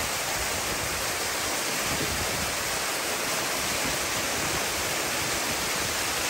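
A steady, even rushing noise with no distinct sounds standing out of it.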